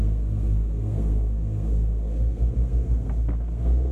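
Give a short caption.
River boat's engine running with a heavy low drone.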